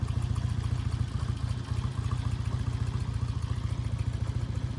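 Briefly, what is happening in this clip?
1955 Ariel Cyclone's 650cc parallel-twin engine idling steadily.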